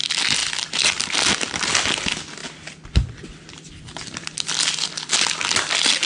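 Foil wrappers of baseball card packs crinkling and tearing as the packs are ripped open and handled, in two busy stretches with a quieter pause between. A single sharp knock sounds a little under three seconds in.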